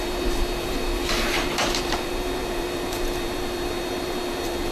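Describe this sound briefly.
Parked Shinano Railway 115 series electric trains humming steadily at rest: a constant drone with a steady mid-pitched tone and fainter high whines from their onboard equipment.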